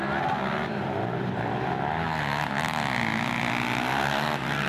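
Several quad ATV engines revving together as they race, their pitches rising and falling and overlapping.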